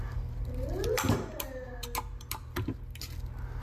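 Sharp metal clicks and taps of hand tools against the aluminium case of a fuel injector control module, working its small cover loose; the loudest click comes about a second in, just after a brief rising tone.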